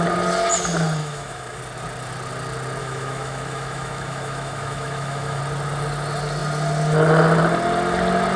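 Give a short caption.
Turbocharged Ford Fiesta ST150's 2.0-litre four-cylinder engine heard from inside the cabin under acceleration.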